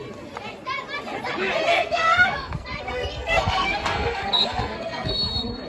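Many voices of junior hockey players and spectators shouting and calling over one another, children's voices among them, getting louder about half a second in.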